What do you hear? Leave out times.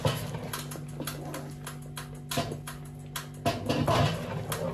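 Wooden spoon stirring thick corn porridge in a coated pot, scraping and knocking against the pot.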